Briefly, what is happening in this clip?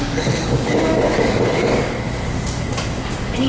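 Indistinct talk in a large room.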